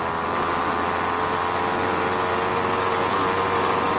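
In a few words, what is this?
small engine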